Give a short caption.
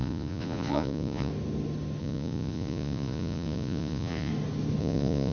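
A kung fu practitioner working through a bare-hand form.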